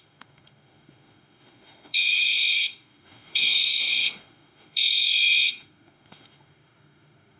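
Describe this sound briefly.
System Sensor SpectrAlert Advance P2R fire-alarm horn sounding loud, high-pitched beeps in groups of three with a pause between groups, the temporal Code 3 evacuation pattern.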